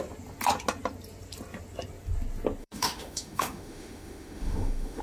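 Black carrot sticks dropped by hand into a glass jug of water: a scattered series of small plops and light taps against the glass.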